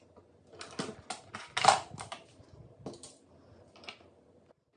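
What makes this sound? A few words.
cordless screwdriver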